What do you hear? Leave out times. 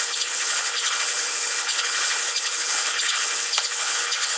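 Table saw running, its blade giving a steady high whine over the noise of the cut as purpleheart strips are fed through on a sled.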